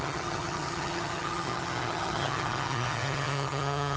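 MV Agusta F3 800's inline three-cylinder engine pulling hard under acceleration in one gear, its note rising slowly and steadily as the revs climb.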